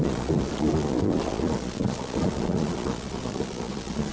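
Low rolling thunder over steady rain, dying down toward the end.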